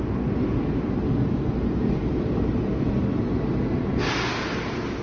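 Standing E500-class electric locomotive giving a steady low hum at the platform. A loud burst of compressed-air hiss comes about three and a half seconds in and lasts about a second.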